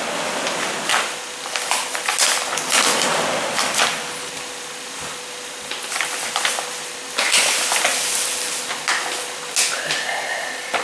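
Plastic cat-litter bag crinkling and rustling in irregular bursts as a kitten squirms and plays inside it, with many sharp little crackles.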